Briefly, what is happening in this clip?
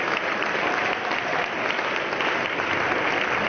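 Audience applauding: many hands clapping in a dense, steady, sustained round of applause.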